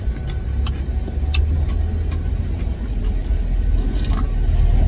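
Truck engine idling as a steady low rumble in the cab, with a few sharp clicks of a plastic spoon against a plastic tub. About four seconds in comes a short slurp as cold cucumber soup is drunk straight from the tub.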